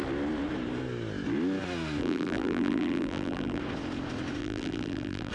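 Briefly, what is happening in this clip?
KTM 450 SX-F motocross bike's single-cylinder four-stroke engine revving hard and dropping off over and over as the throttle is opened and shut while riding.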